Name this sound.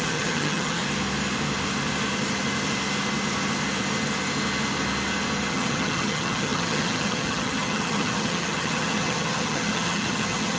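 band saw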